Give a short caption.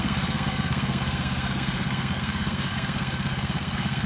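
Small gasoline engine of a portable bandsaw mill running steadily at an even speed, with no revving or load changes.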